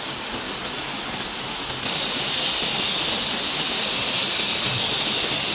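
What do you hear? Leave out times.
Steady hiss of water running along a shallow earth ditch, with forest background noise, changing abruptly several times.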